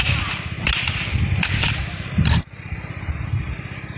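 A wooden stick striking the ground: a run of sharp whacks, four or five in the first two seconds, then a short louder scuffle before the sound cuts off suddenly to a quieter background.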